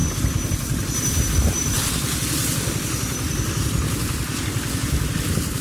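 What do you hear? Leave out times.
Engine of a drum concrete mixer running steadily as a low drone, with a few sharp knocks.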